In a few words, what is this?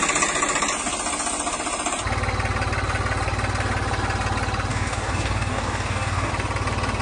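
tractor engine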